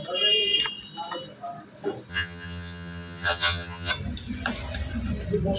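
Irregular light clicks and taps, about half a dozen spread through the middle and end, with a faint voice in the background early on.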